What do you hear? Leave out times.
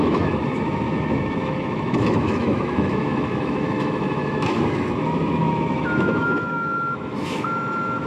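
Natural-gas Peterbilt 320 side-loader garbage truck running steadily under load, with a few sharp clanks.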